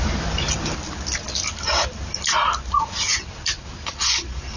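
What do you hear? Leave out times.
Close-miked chewing and lip-smacking of a mouthful of rice and canned sardine, with many short wet mouth clicks at an uneven pace over a low rumble.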